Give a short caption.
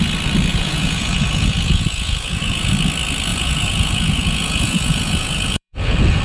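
Riding sounds of a Lynskey R300 titanium road bike on a paved trail.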